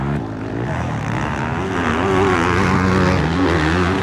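Motocross dirt bike engines revving hard and easing off, their pitch rising and falling.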